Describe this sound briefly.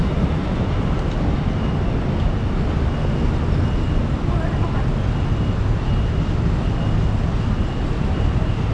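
Busy city street ambience: a steady rumble of road traffic, with vehicles passing.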